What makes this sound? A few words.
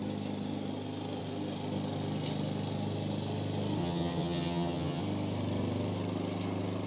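lawn mower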